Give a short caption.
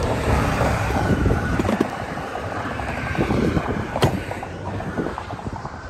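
Highway traffic passing close by with wind buffeting the microphone, over the clatter and clicks of a plastic tool case being opened and tools rummaged through.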